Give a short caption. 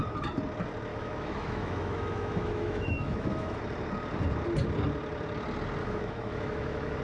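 Heavy loading machinery working, its engine running.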